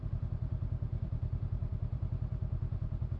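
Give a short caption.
Honda Rebel 500's 471 cc parallel-twin engine idling steadily.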